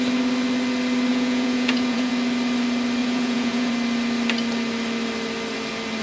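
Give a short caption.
Steady electrical hum from a laser-equipped 3D printer standing powered but idle.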